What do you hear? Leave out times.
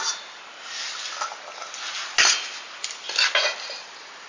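Metal spoon stirring and scraping in metal cookware, clinking in irregular strokes.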